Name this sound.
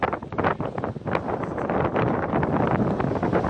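wind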